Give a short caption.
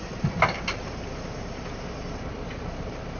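Volvo FL 290.12 truck's diesel engine running steadily, driving the hydraulics of its truck-mounted knuckle-boom crane as the boom unfolds and extends.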